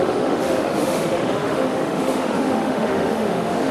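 Steady background din of a large indoor exhibition hall: a constant roar with indistinct, far-off voices mixed in.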